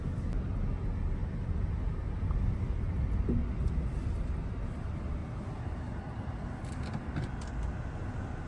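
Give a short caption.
Car driving, a steady low rumble.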